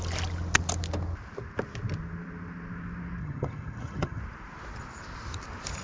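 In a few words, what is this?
trolling motor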